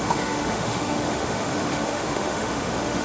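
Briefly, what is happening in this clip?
Tennis rally on a hard court: a few faint, sharp knocks of the ball being struck.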